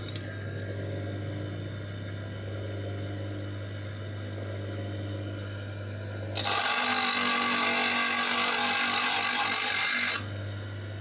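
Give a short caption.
An electric grinding motor runs steadily with a low hum.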